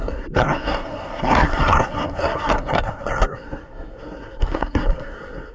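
Irregular knocks, clicks and rustling of a hand-held camera being jostled while walking through woodland undergrowth, with several sharp knocks about a second to three and a half seconds in.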